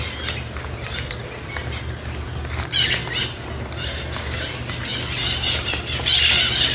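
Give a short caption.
Marmosets calling with high-pitched chirps and chattering squeaks in repeated clusters, including a few short rising whistles.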